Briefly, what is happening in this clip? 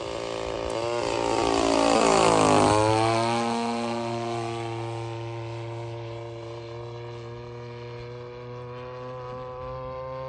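The 55cc two-stroke gasoline engine of a large radio-controlled FW-190 model plane in flight.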